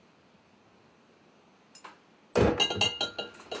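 A swing-top glass bottle set down among other glass bottles on a tray: one sharp clink with a short ring about two and a half seconds in, followed by a few lighter clinks.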